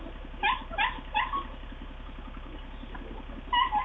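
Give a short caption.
A dog giving short, high yelps.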